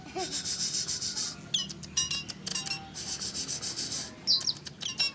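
Asian pied starling calling: two long harsh, rasping bursts of chatter with short sliding whistled notes between and after them.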